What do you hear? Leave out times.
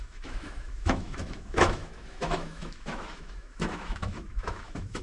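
Footsteps crunching and shuffling on loose gravel and rock in a narrow mine tunnel.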